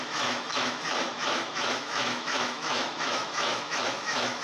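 Electric mixer grinder jar puffing out smoke in a rhythmic chuffing hiss, about three puffs a second, like a steam locomotive.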